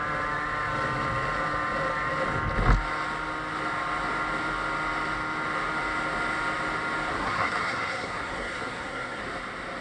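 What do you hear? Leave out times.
Two-stroke Sachs Speedjet RS scooter engine, tuned with a Stage6 MK2 cylinder kit, Yasuni R exhaust and 19 mm Motoforce carburettor.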